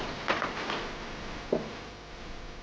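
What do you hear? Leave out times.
A scattering of soft clicks and light taps, about nine in all, from small objects being handled, over a low steady room hiss.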